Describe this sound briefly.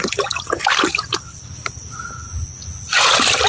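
Hands groping and stirring through shallow muddy water, making irregular sloshing, splashing and trickling with short pauses in between.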